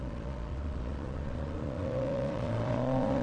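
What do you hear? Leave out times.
Toyota 86's 2.0-litre flat-four boxer engine running steadily under way, its revs swinging down and back up a few times.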